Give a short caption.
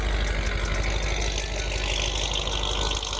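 A car engine running as a car drives off over a gravel lot.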